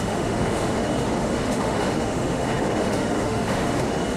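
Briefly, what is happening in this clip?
New York City Subway C train pulling out of a station and picking up speed through the tunnel.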